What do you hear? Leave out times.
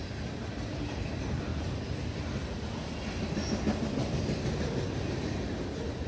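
Long freight train rolling past.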